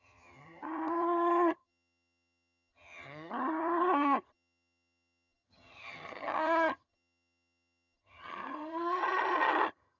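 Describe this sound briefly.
Cow mooing.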